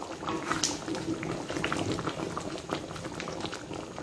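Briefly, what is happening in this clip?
Chicken kurma in coconut milk bubbling at a boil in a pot, crackling with small pops as it is stirred with a wooden spatula.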